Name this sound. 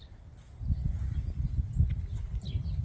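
wind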